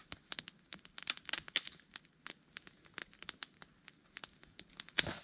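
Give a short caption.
Small campfire of damp winter twigs and birch crackling.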